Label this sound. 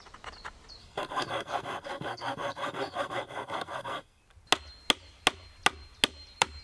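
hatchet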